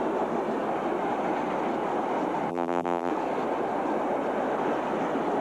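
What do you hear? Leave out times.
Freight train of flat car-transporter wagons loaded with vans rolling past at close range: a steady, loud noise of steel wheels running on the rails.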